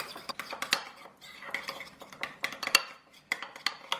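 Metal spoon clinking and scraping against a ceramic bowl while stirring a thick mayonnaise dressing: rapid clinks several times a second, with one sharper knock about three seconds in.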